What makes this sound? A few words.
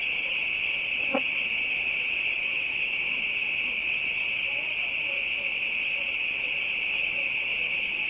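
insects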